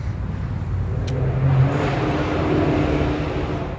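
A motor vehicle passing by: a low engine rumble with road noise that builds to its loudest two to three seconds in and then fades. A single faint click sounds about a second in.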